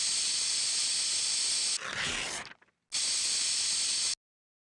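Aerosol spray-paint can hissing in two bursts: a long spray of about two seconds that turns rougher and fades, then after a short pause a second spray of about a second and a half that cuts off suddenly.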